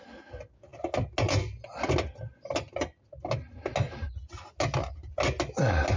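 Irregular metal clinks, knocks and scrapes as a fuel-pump locking ring is worked into place by hand around the breather pipe on top of a steel fuel tank.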